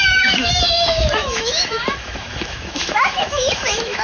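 Young children's high-pitched voices calling out and chattering, loudest at the start, with another short call about three seconds in.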